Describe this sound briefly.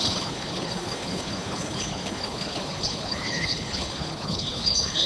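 Outdoor nature ambience: a steady faint hiss under a thin, high, pulsing trill like an insect's.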